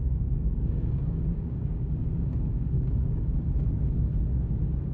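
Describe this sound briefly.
Steady low rumble of a car's road and engine noise heard from inside the cabin, with tyres running on a wet road.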